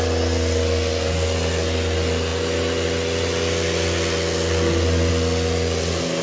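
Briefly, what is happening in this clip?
Kärcher K1900PS electric pressure washer running under load.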